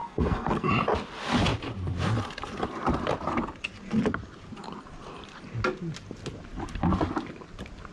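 Irregular knocks, clinks and scrapes of masonry work: a bucket of mortar lifted onto a concrete block wall and mortar being worked on a wooden scaffold board, with one sharper knock about seven seconds in.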